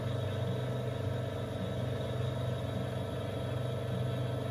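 Small metal lathe running at a steady speed, its motor and gear train humming while the cutting tool works a round metal workpiece and throws off chips.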